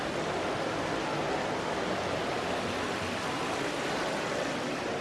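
Fountain water falling and splashing steadily into its stone basin, a constant loud rush.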